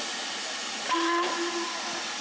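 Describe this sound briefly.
LMS Jubilee class 4-6-0 steam locomotive 45690 Leander hissing steadily with escaping steam.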